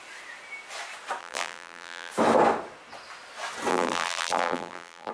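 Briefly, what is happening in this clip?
Wooden boards and timber strips knocked and slid against a long wooden mast blank, with two sharp wooden knocks.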